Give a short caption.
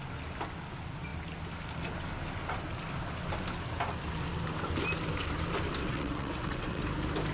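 A vehicle driving over rough ground.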